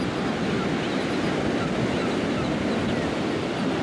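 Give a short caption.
Breaking ocean surf and wind noise, with a flock of black skimmers and gulls giving many short calls throughout.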